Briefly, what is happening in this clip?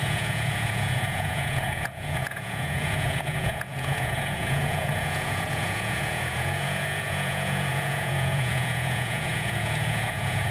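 Street stock race car's engine at racing speed, heard from inside the car.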